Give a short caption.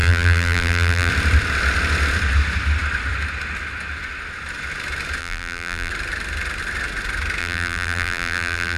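Go-kart engine under racing load, heard onboard.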